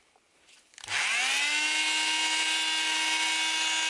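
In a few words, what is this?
detail sander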